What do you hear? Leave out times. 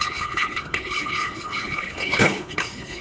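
A utensil stirring a thick, creamy sauce in a slow cooker's crock, scraping and clinking against the pot.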